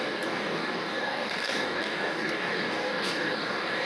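Steady in-cabin road noise of a vehicle rolling slowly over a rough, patched road surface, with a few sharp clicks or knocks, the loudest about one and a half seconds in and again a little after three seconds.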